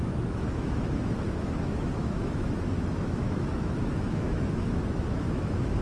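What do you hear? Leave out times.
Large waterfall: a steady, unbroken rush of falling water, deepest and fullest in the low range.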